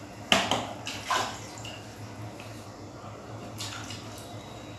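Water splashing in a few short bursts as a rabbit is washed by hand. The loudest splash comes about half a second in, with smaller ones after about a second and near four seconds.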